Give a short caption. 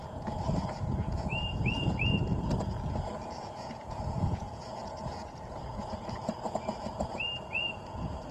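A bird calling.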